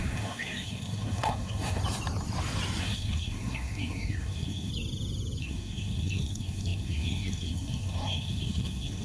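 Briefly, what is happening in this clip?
Insects chirping in repeated high trills, over a low steady rumble. Two sharp clicks stand out.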